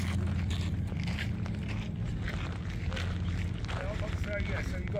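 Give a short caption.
Indistinct voices of people talking in the background, over a steady low rumble, with scattered short clicks throughout.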